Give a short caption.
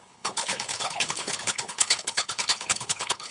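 Wire balloon whisk beating a runny egg, milk and yogurt mixture in a glass bowl: a faint, fast ticking and sloshing of the wires against the glass.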